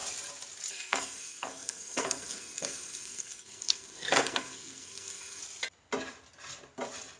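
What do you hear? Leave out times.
Chopped garlic, chilli and spices sizzling in a little hot oil in a nonstick pan, with a spatula stirring through them.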